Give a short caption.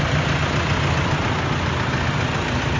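Toyota Hilux VNT turbo-diesel engine idling with a steady low hum.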